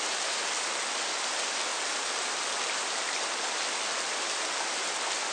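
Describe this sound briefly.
Steady rain falling on pavement: an even, unbroken hiss of many drops that neither builds nor lets up.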